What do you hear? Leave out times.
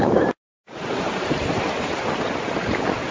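Surf washing in the shallows, with wind on the phone's microphone.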